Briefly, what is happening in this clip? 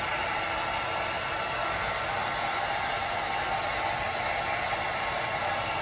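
Handheld hair dryer blowing steadily on glued quick-weave wefts to dry the bonding glue.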